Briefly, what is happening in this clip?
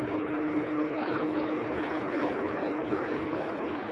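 Cabin noise inside a moving 2020 Nova Bus LFS diesel city bus: steady engine and road noise.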